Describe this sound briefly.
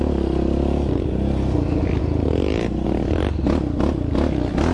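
Sport ATV's single-cylinder four-stroke engine running as it is ridden along a trail, its pitch rising and falling again and again as the throttle is worked. Sharp knocks and rattles from the machine come through here and there.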